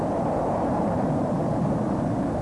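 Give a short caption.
Mercury-Redstone rocket engine at liftoff.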